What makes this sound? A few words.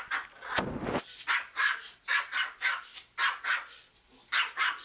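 dog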